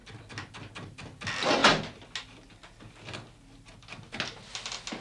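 Irregular wooden knocks and clatter of a hand loom being worked, with a louder rustling scrape about one and a half seconds in.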